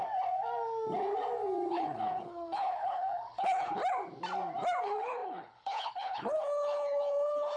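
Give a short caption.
A dachshund howling in a long series of drawn-out notes.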